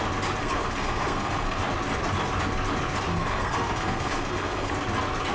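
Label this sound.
sewing machine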